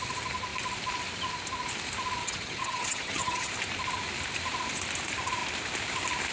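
Light rustling and scattered clicks of a nylon cast net being handled on grass while a fish is freed from its mesh, with one sharper click about two and a half seconds in. Behind it, a short high chirp from a small animal repeats steadily about every two-thirds of a second.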